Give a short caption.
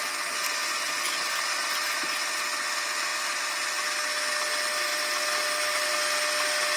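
Metal lathe running steadily with a constant whine while a twist drill in the tailstock chuck bores into the spinning metal bar, cutting off curled chips.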